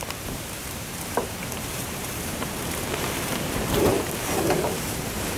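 Egg-and-bread omelette frying in a pan, a steady sizzle, with a faint voice briefly about four seconds in.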